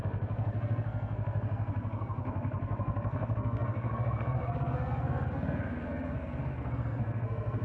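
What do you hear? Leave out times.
Kawasaki Versys 650's parallel-twin engine running at low revs with a steady pulsing beat as the bike is ridden slowly on the clutch through tight turns.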